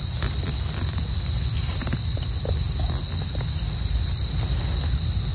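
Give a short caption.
Insects keep up one steady, high-pitched drone, unbroken throughout, over a low rumble.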